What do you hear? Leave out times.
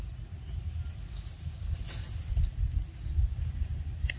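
Outdoor ambience: insects trilling steadily over a low rumble.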